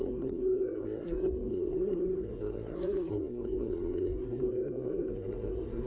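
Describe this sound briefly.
Aston Martin DB11's turbocharged engine under full-throttle acceleration, heard from inside the cabin.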